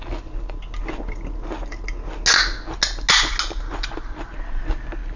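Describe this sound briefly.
Crisp iceberg lettuce being bitten and chewed close to the microphone, with leaves torn by hand: a steady run of crunches.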